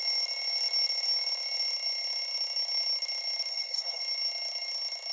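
A steady hiss with several faint, steady high-pitched whines held over it, unchanging.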